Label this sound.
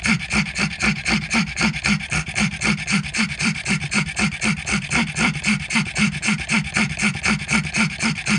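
dog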